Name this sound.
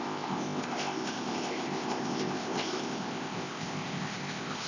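rumble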